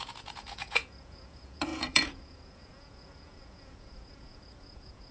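3D-printed plastic inner mold being twisted and pulled out of a frozen silicon carbide crucible: a rapid grating run of clicks for about a second, then a shorter, louder scrape a little after one and a half seconds in. A faint steady high-pitched whine runs underneath.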